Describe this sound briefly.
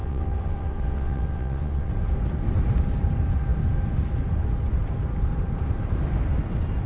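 Strong wind rumbling low and steady, as in a blizzard.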